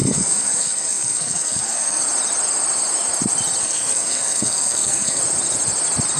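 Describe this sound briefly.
A steady high buzz of summer insects.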